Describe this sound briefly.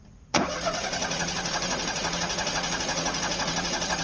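The starter motor cranking the engine of a 1965 Opel Rekord that has stood unused for 30 years.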